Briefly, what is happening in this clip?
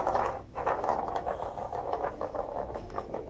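A ball rolling and rattling fast around a plastic figure-eight cat track toy, knocked along by cats' paws.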